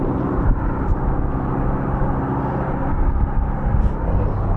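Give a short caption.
Rolls-Royce RB211-524 turbofans of a Boeing 747-400 freighter on final approach.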